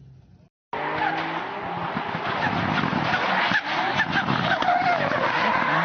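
About half a second in, after a short silent cut, a Mk4 Toyota Supra drift car starts sliding: the engine runs at high revs, pitch falling and climbing as the throttle is worked, with several quick rising revs near the end, over the screech of spinning rear tyres.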